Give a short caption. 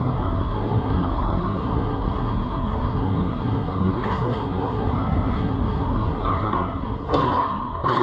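Steady, loud mechanical noise of running machinery.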